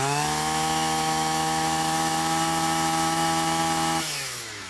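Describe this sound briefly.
Echo 315 brush cutter's two-stroke engine revved from idle to full speed by pulling the throttle cable by hand.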